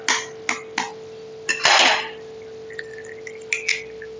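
Egg tapped several times against the rim of a glass bowl, with a light ringing after each tap, then cracked and dropped into milk about two seconds in, with a wet splash and drip.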